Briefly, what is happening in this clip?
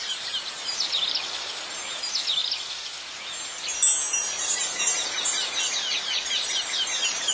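Tinkling wind chimes and high chirping calls over a light hiss, an outdoor ambience.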